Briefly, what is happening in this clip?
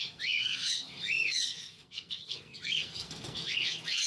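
Many caged pet birds chirping and squawking without a break, their short calls rising and falling and overlapping one another.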